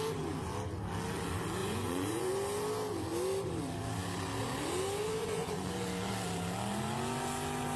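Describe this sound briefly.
Several demolition-derby cars' engines revving hard, their pitch rising and falling over and over as the cars spin and ram each other in the dirt.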